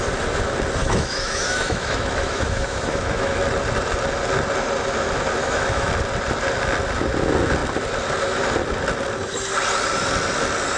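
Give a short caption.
Yokomo YD-2 electric RC drift car heard from a camera mounted on the car. Its motor and gears make a steady whine over a noisy rush, the pitch rising and falling as the throttle changes.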